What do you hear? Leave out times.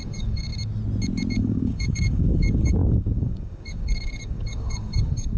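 Handheld metal-detecting pinpointer beeping in short high bursts, in irregular clusters that quicken in places as the probe is pushed through the soil plug, signalling metal in the dirt. Wind rumbles on the microphone underneath.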